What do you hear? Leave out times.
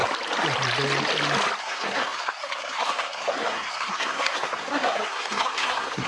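Water splashing and trickling in the bottom of a boat as hands sort through a pile of wet fish and giant freshwater prawns, with many small clicks and knocks throughout.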